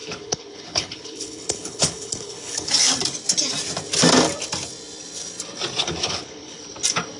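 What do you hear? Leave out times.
Scattered bumps, knocks and rustling from a handheld camera being carried and moved about.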